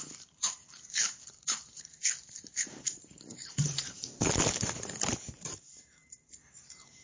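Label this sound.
crunching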